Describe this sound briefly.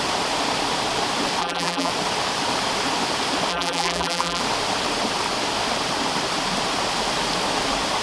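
Steady rushing of running water, an even noise with no breaks or distinct events.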